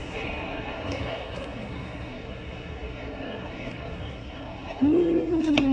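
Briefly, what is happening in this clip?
A woman's long, falling "hmm" of enjoyment while eating a glazed doughnut, over steady background room noise with a few faint clicks.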